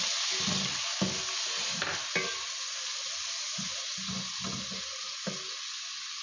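Chopped tomatoes and onions sizzling in hot ghee in a metal pot, with a wooden spatula scraping the pot bottom in repeated stirring strokes, about two a second. The sizzle slowly gets quieter.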